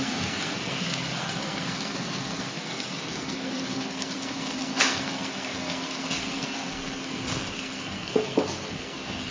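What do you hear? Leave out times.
N scale model trains running on the track.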